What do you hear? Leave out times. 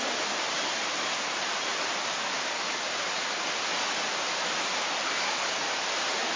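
Whitewater rushing steadily through the rapids channel of a river rapids water ride, a dense unbroken churning of water.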